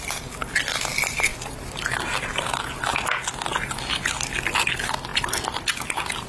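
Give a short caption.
Close-miked eating: biting into and chewing braised beef and gristle from a marrow bone, with many short wet clicks and smacks from the mouth.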